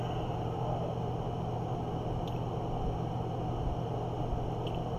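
Steady low hum with constant rumbling noise underneath, unchanging throughout, with a couple of faint ticks.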